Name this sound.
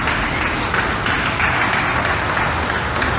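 applause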